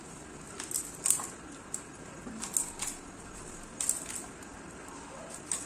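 Knife cutting and trimming pieces of raw jackfruit: faint, irregular crisp clicks and slicing sounds, about ten of them, the sharpest a little over a second in.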